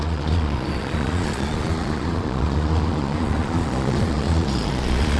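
Steady low vehicle rumble outdoors, growing louder near the end.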